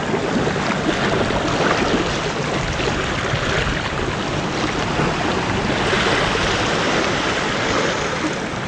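Small waves washing and splashing against shoreline rocks: a steady rushing noise that swells about one and a half seconds in and again past the middle.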